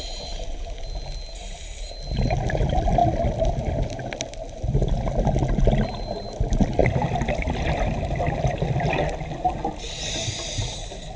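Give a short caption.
Scuba diver's regulator breathing underwater.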